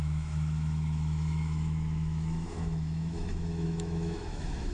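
Subaru Forester 2.5's flat-four engine held at steady high revs at full throttle, climbing a steep sand slope with the wheels spinning. About four and a half seconds in, the revs fall away to a lower note.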